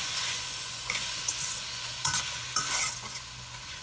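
Sliced bell peppers and onions sizzling in a metal pan while being stirred, with several sharp knocks of the utensil against the pan. The sizzle slowly fades.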